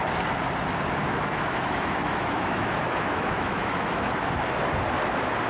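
Steady wash of surf on a rocky seashore, with wind rumbling on the microphone.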